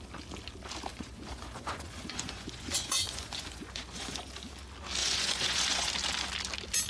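Thermite rail-welding charge burning in its crucible: scattered crackles and metallic clinks, with one sharp clink about two and a half seconds in. From about four and a half seconds in, a hissing rush lasts a second and a half as the molten steel taps down into the mould around the rail joint.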